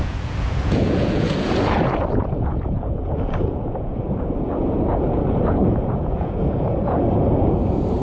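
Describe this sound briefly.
Sea surf washing and breaking against rocks, a dense steady rumble with wind on the microphone.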